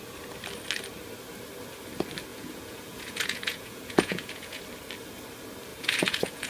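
Short bursts of light metallic jingling, four or five times, as a cat rolls and bats at a string toy, with one sharp tap about four seconds in.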